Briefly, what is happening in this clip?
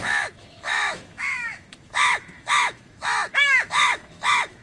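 House crows cawing.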